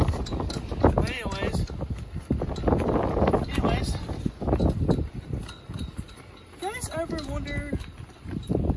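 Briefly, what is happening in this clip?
Wind gusting against a phone microphone, a heavy rumbling buffet that rises and falls.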